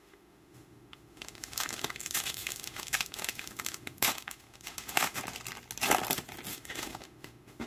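Foil wrapper of a Mosaic basketball card pack crinkling and tearing as it is ripped open by hand, starting about one and a half seconds in and going on for several seconds, loudest near the end.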